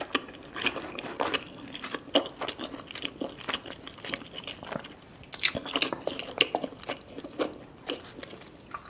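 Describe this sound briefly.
Close-miked chewing and biting mouth sounds of a person eating curry: many short wet clicks and smacks.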